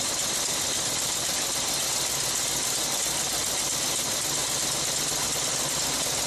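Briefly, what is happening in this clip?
Chevy 350 small-block V8 in a 1969 GMC pickup running steadily with a steady low note, on a freshly rebuilt Carter carburetor.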